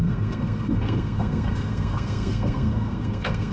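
Steady low rumble of wind on the microphone and water around a boat, with one sharp click about three seconds in.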